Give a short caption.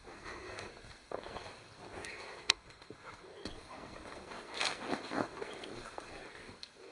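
Dog sniffing and snuffling right at the camera while its fur rubs and brushes against the microphone.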